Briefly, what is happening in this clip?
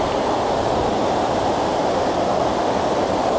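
Rocky mountain stream rushing over boulders in white-water rapids.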